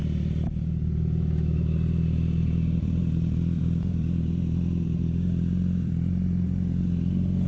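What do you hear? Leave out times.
A few clicks and knocks.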